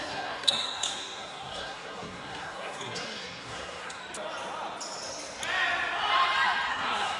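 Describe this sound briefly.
Players' shouts and calls echoing in a large sports hall, mixed with footsteps and shoe squeaks on a hardwood court and a few sharp knocks.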